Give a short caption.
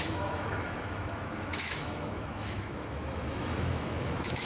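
Paper-backed application tape being peeled and handled.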